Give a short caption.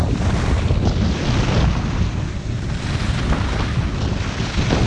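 Wind buffeting a moving action camera's microphone during a fast ski run: a loud, steady low rumble, with the uneven hiss and scrape of skis carving on groomed snow.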